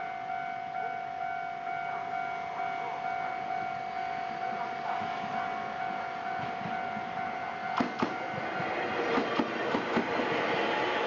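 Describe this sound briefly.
A level-crossing warning signal sounds steadily.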